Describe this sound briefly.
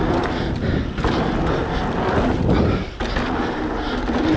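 Mountain bike tyres rolling fast over hardpacked dirt on a jump line, with wind rushing over the microphone and the bike rattling.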